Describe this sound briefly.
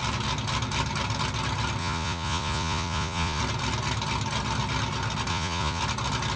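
Chevrolet TrailBlazer SS's 416-cubic-inch stroker V8 idling steadily through its exhaust in its first minutes after a cold start, with an even, fast low pulse and no revving.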